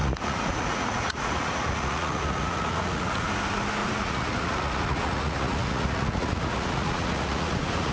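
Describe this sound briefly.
Car driving on a mountain road, heard from inside the car: steady wind and road noise.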